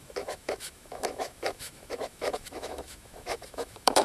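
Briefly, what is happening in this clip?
Close-up pen nib scratching across paper in quick successive strokes of handwriting, with light ticks as the pen touches down.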